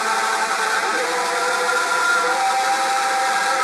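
A church choir, mostly women's voices, singing together and holding long sustained chords.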